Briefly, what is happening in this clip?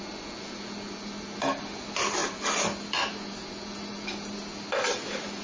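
Metal kitchen tongs clinking against the pressure cooker pan and the grinder jar as spice paste is scraped in.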